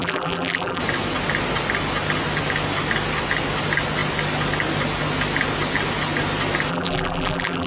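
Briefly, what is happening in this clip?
Clock movement ticking faintly and evenly, over steady tape hiss.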